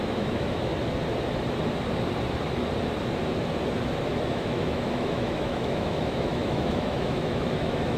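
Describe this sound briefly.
Indoor skydiving vertical wind tunnel running: a steady, even rush of air with a constant fan hum beneath it.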